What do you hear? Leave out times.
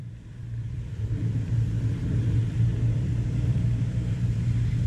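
Wind buffeting the microphone: a low, uneven rumble that rises and falls.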